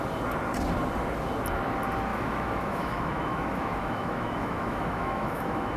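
Steady mechanical rumble and hum on an underground railway platform, with one sharp knock about half a second in.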